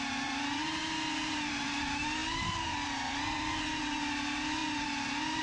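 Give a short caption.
Small FPV drone's electric motors and propellers whining steadily, the pitch wavering up and down with the throttle.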